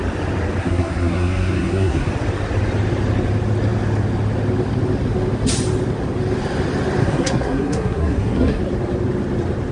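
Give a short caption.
Road vehicle's engine running with a steady low hum and road noise while driving, heard from inside the vehicle.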